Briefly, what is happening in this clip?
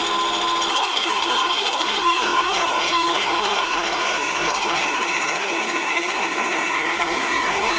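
Oneway wood lathe running with a steady motor hum while a detail gouge cuts the spinning wood, giving a continuous hiss of shavings. The cutting hiss slowly drops in pitch as the cut goes on.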